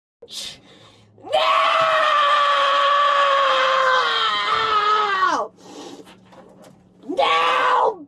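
A woman screaming: one long scream of about four seconds that sinks in pitch as it ends, then a shorter scream near the end.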